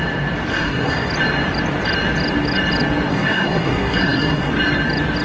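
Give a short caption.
A train's railcars rolling past, with several steady high-pitched tones from the wheels and quick, light ticking over the top.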